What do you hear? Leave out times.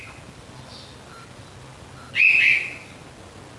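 Red-vented bulbul fledgling calling.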